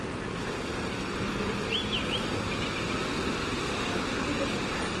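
Steady outdoor rumble and hiss with a low hum, like a vehicle engine idling nearby, and a faint brief chirp about two seconds in.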